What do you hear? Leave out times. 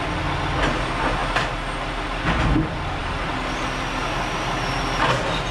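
Loud, steady rumble and hiss of vehicle noise, with a man's voice partly buried under it.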